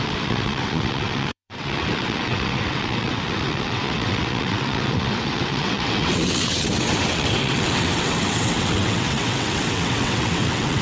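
Rough sea surf breaking on and washing over rocks: a steady rush of churning water, swelling into a louder crash and splash about six seconds in, with wind on the microphone. The sound cuts out for an instant about a second in.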